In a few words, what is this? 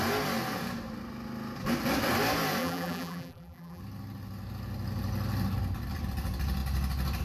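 car engine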